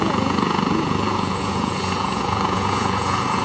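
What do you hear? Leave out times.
Turbine helicopter running on the ground with its rotors turning: a steady, loud whine over the rotor noise.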